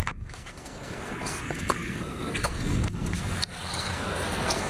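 Wind rumbling on the microphone as the camera is carried, with scattered clicks and rustles of handling and footsteps in grass.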